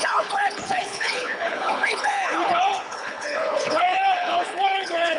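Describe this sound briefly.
Game sounds of indoor basketball: the ball bouncing on the hardwood floor amid players' and spectators' voices and shouts, echoing in a large gym.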